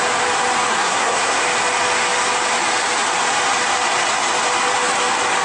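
The two electric fans of an AFCO dual-fan heat exchanger running steadily on the intercooler system, a constant rush of moving air with a faint steady hum.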